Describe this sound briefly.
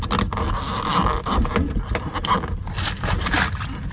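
Hands scraping and rubbing against a plastic inner fender liner and the tyre, with many small clicks and taps.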